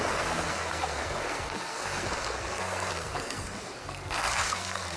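Swimming-pool water sloshing and splashing as someone moves through it, with a louder splash about four and a half seconds in.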